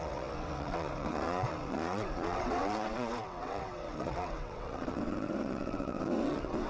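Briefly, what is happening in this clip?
Yamaha YZ250 two-stroke dirt bike engine, heard from on the bike, revving up and down without pause as the throttle is worked and gears change through the trail's turns.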